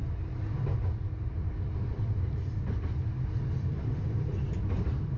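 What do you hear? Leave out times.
Diesel railcar running along single track, heard from inside the cab.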